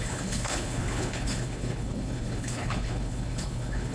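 Light, irregularly spaced clicks and taps, about seven in four seconds, the sharpest near the start, over a steady low electrical hum.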